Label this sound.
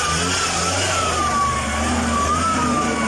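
motor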